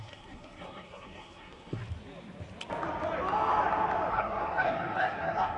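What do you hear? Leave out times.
Footballers' voices and shouts on the pitch of an empty stadium.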